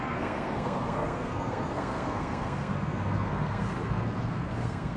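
Steady roadside traffic noise from vehicles passing on the road, with a low rumble that swells about three seconds in.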